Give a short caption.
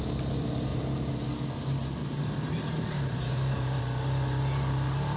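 Ferrari 430 Scuderia's V8 running at low revs as the car pulls away at walking pace, with the pitch edging up slightly as it moves off.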